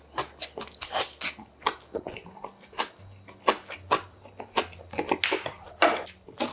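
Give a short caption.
Close-miked chewing of a mouthful of rice and cabbage kimchi.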